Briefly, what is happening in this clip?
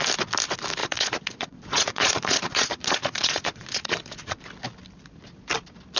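Fingers pressing and squeezing thick white fluffy slime.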